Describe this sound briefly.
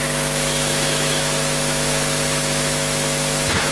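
Steady electrical mains hum in the sound system, held at several fixed pitches.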